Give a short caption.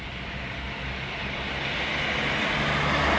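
Road traffic: vehicles passing one after another, each a slow swell of tyre and engine noise that rises and fades.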